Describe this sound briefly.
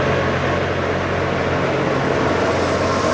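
Idling diesel semi-truck engines: a steady low engine hum under a loud, even noise.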